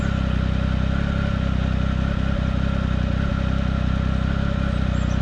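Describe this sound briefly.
Triumph Speed Triple 1050 RS's three-cylinder engine idling steadily while the bike stands still.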